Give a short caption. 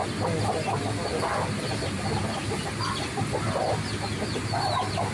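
Chickens clucking as they forage.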